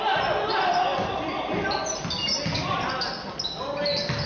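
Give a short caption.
Live sound of a basketball game in a gym: players and spectators shouting and talking, with a basketball bouncing on the hardwood court, echoing in the hall.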